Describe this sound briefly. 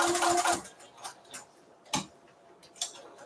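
Juki sewing machine stitching through towel fabric in two runs, a rapid even chatter of stitches over a steady motor hum.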